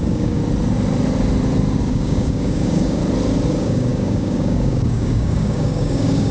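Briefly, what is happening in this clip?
Motorcycle engine running while riding, its pitch shifting a little as the throttle changes, over a steady rushing noise.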